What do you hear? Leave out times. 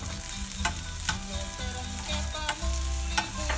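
Diced onions sizzling in hot olive oil in a stainless steel pan, stirred with a spatula that scrapes and clicks against the pan several times. A low steady hum runs underneath.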